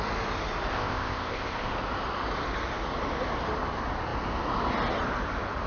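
Steady road traffic noise with a deep low rumble throughout, swelling slightly about four to five seconds in.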